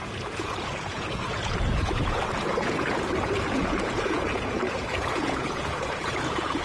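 River current running and gurgling, with a brief low rumble about two seconds in.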